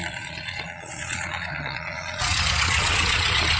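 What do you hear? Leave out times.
Engine of a homemade tracked rice-hauling crawler running steadily under a load of about 50 bags of rice as it works through a muddy harvested paddy.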